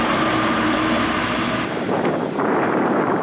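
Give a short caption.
Outdoor ambience in three edited pieces.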